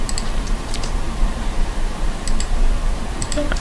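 A few faint, scattered clicks of computer keystrokes and mouse buttons while text is being edited. There are a few in the first second and a small cluster around two and a half to three seconds in.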